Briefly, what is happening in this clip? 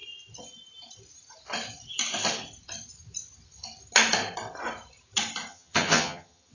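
Metal spatula scraping and knocking against a nonstick kadai as fried potatoes and onions are stirred, in irregular strokes, some in quick pairs, with short pauses.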